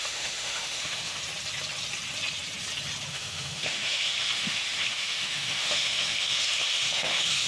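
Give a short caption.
Pieces of katla fish sizzling as they fry in hot oil in an aluminium kadai, with scattered pops.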